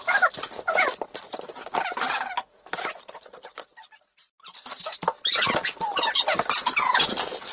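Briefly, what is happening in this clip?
A cardboard delivery box being opened and handled.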